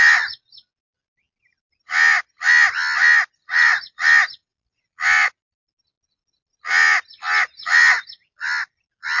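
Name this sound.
crow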